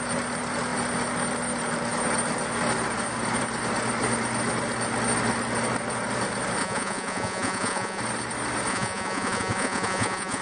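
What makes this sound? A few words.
electric motor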